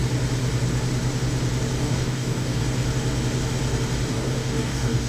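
Heavy vehicle engine idling steadily, an even low hum.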